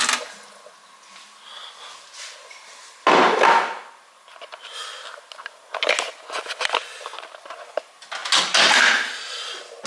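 A kitchen tap runs into a stainless-steel sink and shuts off about half a second in. A few separate clunks and knocks follow, the louder ones about three and a half and eight and a half seconds in, among them the door of a Panasonic dial microwave being opened.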